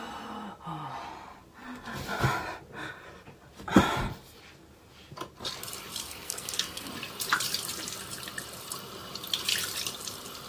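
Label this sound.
water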